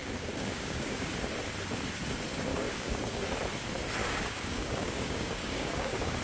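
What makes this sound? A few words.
wind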